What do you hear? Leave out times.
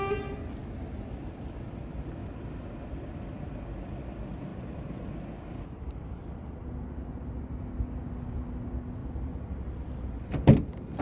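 Steady low rumble of a vehicle in a truck yard.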